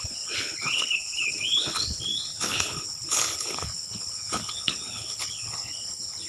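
Footsteps crunching over dry fallen oil palm fronds and leaf litter, irregular steps, over a steady high chorus of insects.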